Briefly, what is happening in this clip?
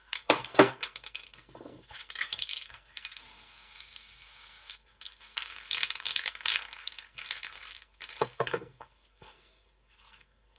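Paper crinkling and tearing against a spray-painted canvas.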